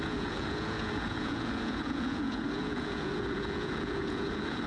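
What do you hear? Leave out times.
Trophy truck's race engine running hard under steady load.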